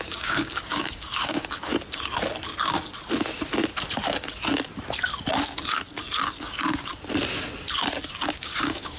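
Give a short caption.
Close-up crunching of a person biting and chewing a hard icicle: many sharp, irregular ice cracks and crunches, with a couple of brief pauses.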